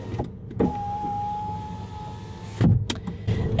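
A Jeep's electric power window motor running for about two seconds with a steady whine, ending in a sharp knock as the glass reaches its stop, followed by a smaller click.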